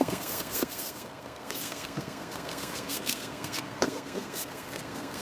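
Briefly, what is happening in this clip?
Hands rubbing and pressing Resisto self-adhesive membrane onto a window opening: a steady scraping rustle broken by many sharp crackles and clicks.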